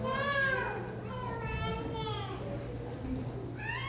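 Young children's high-pitched voices calling out in a large room, two drawn-out cries in the first three seconds and another starting near the end, over a steady low hum.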